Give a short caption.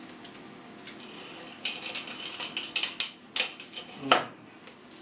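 Elastic food-grade rubber meat netting rubbing and scraping against a white plastic tube as it is stretched over it by hand.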